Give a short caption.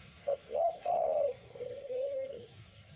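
Spotted dove (tekukur) cooing in repeated phrases of several low, soft notes, one phrase after another with short gaps.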